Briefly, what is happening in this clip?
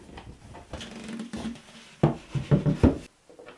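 Hand tools working small wooden parts: scraping and rubbing on wood, with runs of light clicks and taps.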